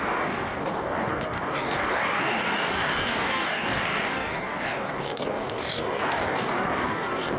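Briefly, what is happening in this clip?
Airflow rushing over the onboard camera microphone of a Parkzone Radian electric glider in flight, swelling and easing.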